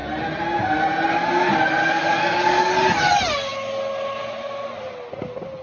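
A racing car passing at speed. Its high engine note climbs slightly, drops sharply in pitch about three seconds in as it goes by, then fades away.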